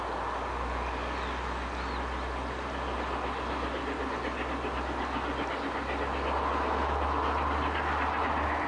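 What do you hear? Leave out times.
Steam locomotive Royal Scot No. 46100 working a train at a distance.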